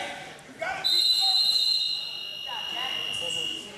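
A long, high-pitched signal of two steady tones at slightly different pitches. It starts about a second in, the higher tone stops partway through and the lower one holds for about three seconds in all. Voices come just before it.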